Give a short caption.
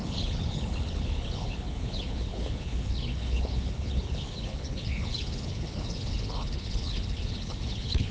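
Birds chirping over a steady low rumble.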